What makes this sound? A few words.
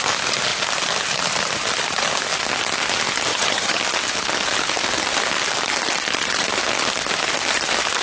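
rain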